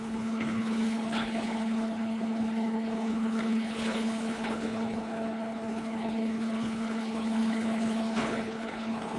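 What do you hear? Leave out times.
Stationary electric-powered hydraulic grab machine working: a steady, pitched hum from its power unit, with scattered knocks and rustling as the grapple swings and bites into the garbage pile.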